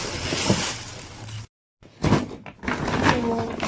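Tissue paper rustling as it is pulled back from shoes in a cardboard shoebox; the sound cuts off suddenly about one and a half seconds in. After a short gap come crinkles and light knocks of a paper shopping bag being handled.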